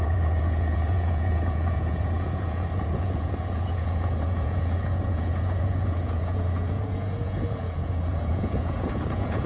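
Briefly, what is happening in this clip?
Komatsu D68E crawler bulldozer's diesel engine running steadily with a strong low hum as the dozer pushes soil with its blade.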